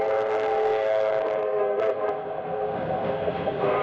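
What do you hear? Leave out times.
Victorian Railways R class steam locomotive whistle held almost continuously, a chord of several steady notes that wavers slightly in pitch and dips briefly a few times.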